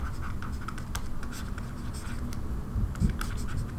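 A stylus writing on a tablet screen: a run of short scratchy strokes and light taps as words are handwritten.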